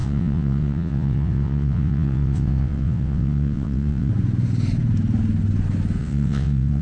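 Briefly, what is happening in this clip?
Street traffic.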